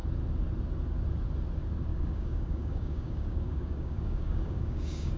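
Steady low background rumble and faint hiss of the recording's room tone, with no speech; a brief faint hiss about five seconds in.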